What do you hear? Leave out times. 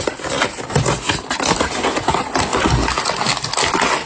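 Small cardboard blind box being handled and its flap opened.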